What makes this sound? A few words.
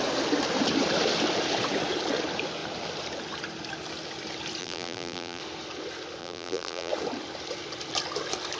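waves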